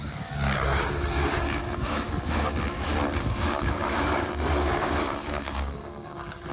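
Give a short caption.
XLPower 700 V2 NME radio-controlled helicopter flying 3D aerobatics.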